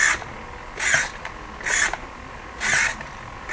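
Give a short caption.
Micro RC servo buzzing as it drives the aileron on a coroplast wing.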